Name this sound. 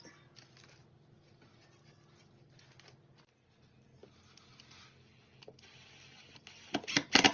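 impact driver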